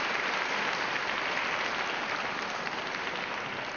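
Audience applauding, the clapping easing off slightly near the end.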